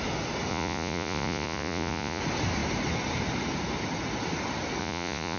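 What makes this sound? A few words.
surf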